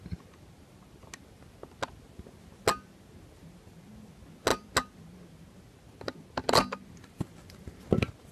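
Scattered small clicks and scrapes of a screwdriver turning out the tiny screw on a TI-83 Plus calculator's plastic backup-battery cover, with one louder scrape about six and a half seconds in.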